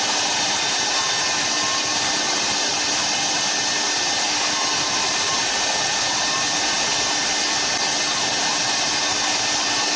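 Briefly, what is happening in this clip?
CNC router spindle running while its bit cuts a white cylinder turning on the machine's rotary axis: a steady, even cutting hiss with a constant whine throughout.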